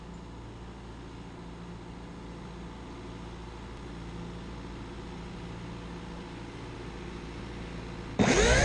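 A John Deere 2140 tractor's diesel engine running steadily at a distance, growing slowly louder as it comes closer. About eight seconds in, a quadcopter drone's electric motors and propellers spin up suddenly into a loud whine that rises in pitch and then holds steady as it takes off; this is the loudest sound.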